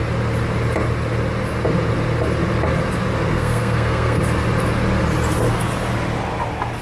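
A few sharp clicks and light taps of parts being handled while an aluminium charge pipe is fitted, the loudest about half a second in and another about two and a half seconds in, over a steady low hum.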